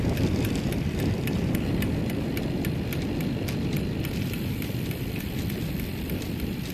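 Wind rushing over the microphone with road rumble while following a cyclist, and a light regular ticking about four times a second that fades out about halfway through.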